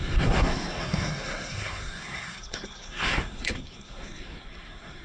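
Angler's gear bumping and rustling against the rocks, then a cast with a baitcasting rod: a short whoosh of the rod through the air about two and a half seconds in, followed by one sharp click from the reel. A faint steady high tone runs underneath.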